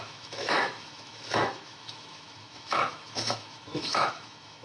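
Chef's knife chopping small red onions on a wooden cutting board: sharp, separate knocks of the blade on the board at an unhurried, uneven pace, with a few lighter taps between them.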